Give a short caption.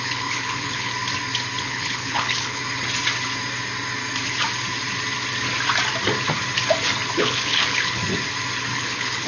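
Kitchen tap running steadily into the sink, with scattered scrapes and light knocks of a sponge wiping the countertop and basin.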